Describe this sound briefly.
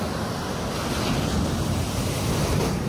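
Ocean surf breaking on a sandy beach, with wind rushing over the microphone.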